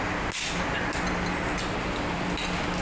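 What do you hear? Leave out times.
A torque wrench being pulled to tighten the bolts of a Wärtsilä 46 marine diesel fuel pump, giving a few scattered sharp metallic clicks.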